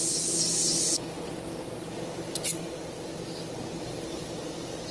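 A steady low hum, with a high hiss that cuts off suddenly about a second in. About two and a half seconds in, a metal putty knife scrapes twice against the lap sealant around an RV roof vent.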